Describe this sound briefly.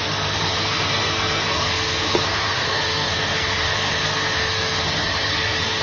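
Canister vacuum cleaner running steadily with a constant rushing suction hiss.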